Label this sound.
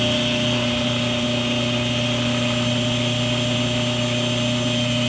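stick blender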